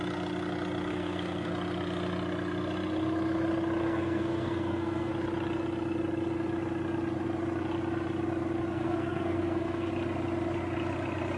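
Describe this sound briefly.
Steady engine drone of a vessel in the harbour.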